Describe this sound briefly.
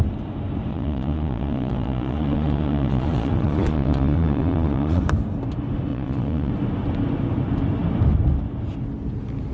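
Steady road and engine noise inside a moving car's cabin, its tyres running on a snow-covered highway.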